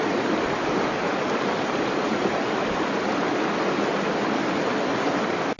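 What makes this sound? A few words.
running water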